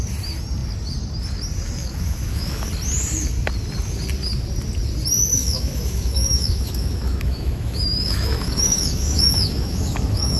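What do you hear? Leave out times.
A ginger-and-white cat meowing.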